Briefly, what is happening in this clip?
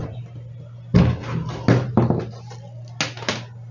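Handling noises: a string of irregular knocks, clicks and scrapes as insulated copper wire and a soldering iron are handled on a wooden board.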